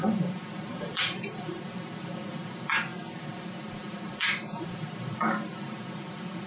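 About six short, sharp clicks, a second or more apart and irregularly spaced, over a faint steady room hum.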